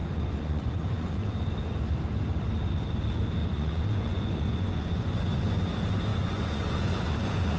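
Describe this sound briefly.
Enclosed generator set's engine running steadily.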